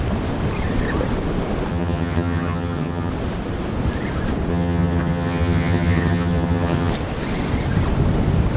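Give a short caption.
Wind buffeting the microphone in a steady low rumble, over small waves washing against the jetty's rocks.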